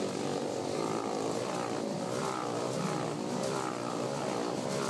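Motorcycle engines running hard inside a steel-mesh globe of death, their pitch rising and falling in quick waves, two or three a second, as the riders loop around the globe.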